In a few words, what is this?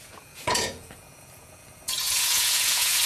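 frying meat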